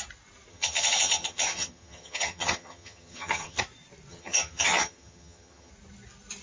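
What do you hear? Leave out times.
A metal spoon scraping and clinking against a glass bowl and a metal kettle as soft palm sugar is scooped out. The sounds come as half a dozen short groups of clinks and scrapes with quiet gaps between them.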